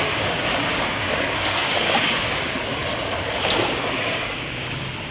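Small waves washing onto a pebble beach, swelling and falling back about every couple of seconds.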